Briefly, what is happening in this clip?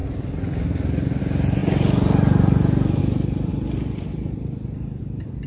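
A motor vehicle passing by.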